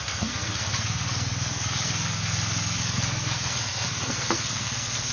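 Steady low motor-like hum with a regular pulse under a constant hiss.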